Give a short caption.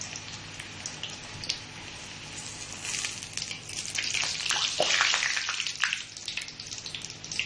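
A semolina puri deep-frying in hot oil in a steel kadai: a steady sizzle full of small crackles.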